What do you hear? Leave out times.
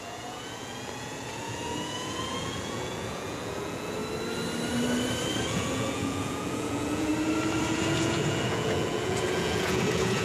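DB class 440 (Alstom Coradia Continental) electric multiple unit accelerating away from a station stop: its traction drive gives a whine of several tones rising steadily in pitch as it speeds up. The sound grows louder as the cars pass and fades as the train leaves, over a rumble of wheels on the rails.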